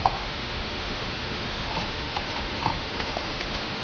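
Light scattered clicks and faint crinkles of a small plastic parts bag being handled, over a steady hiss.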